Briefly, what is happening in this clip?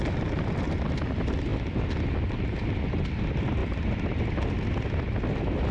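Loud, steady wind rushing over the microphone of a camera on a road bike riding at about 33 to 38 mph.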